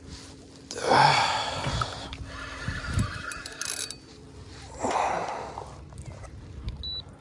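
Two loud, breathy exhales, about a second in and again about five seconds in, from an angler straining while reeling in a heavy fish.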